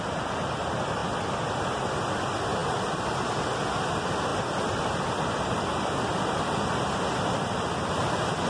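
Steady rushing of a waterfall and the white-water rapids below it, pouring over rocks.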